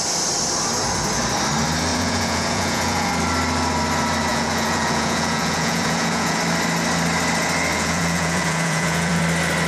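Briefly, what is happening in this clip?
Class 158 diesel multiple unit idling at the platform with a steady rumble.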